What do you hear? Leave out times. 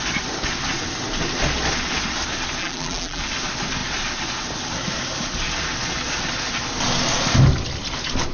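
Kitchen cooking sounds: a few clinks and knocks of utensils.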